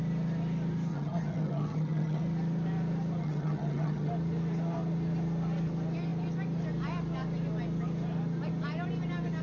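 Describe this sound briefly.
A dive boat's engine running with a loud, steady low drone that does not change, heard from inside the boat's cabin. People talk over it.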